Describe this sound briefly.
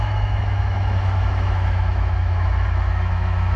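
2008 Yamaha YZF-R1's inline-four engine running steadily at cruising speed.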